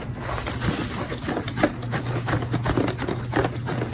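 A dog sniffing and nosing at a cardboard advent calendar compartment to get at a treat, with irregular small taps and clicks.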